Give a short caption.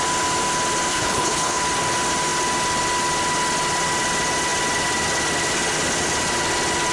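Steady engine noise: an even roar with a constant high-pitched whine over it, unchanging in pitch and level.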